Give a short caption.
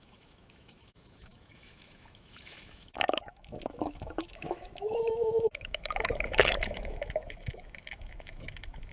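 Muffled underwater sound from a submerged action camera: water sloshing and bubbling, with scattered clicks and knocks against the housing. It starts almost silent.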